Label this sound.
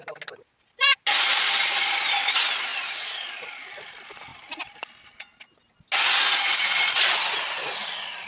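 circular saw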